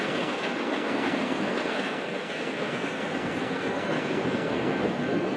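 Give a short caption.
Freight cars of a long mixed freight train rolling past close by: a steady loud rumble and clatter of steel wheels on the rails, with a thin, steady high-pitched whine running through it.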